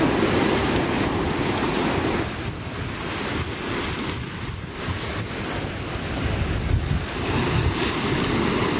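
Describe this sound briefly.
Sea waves surging and washing over a low rock shore, with wind buffeting the microphone.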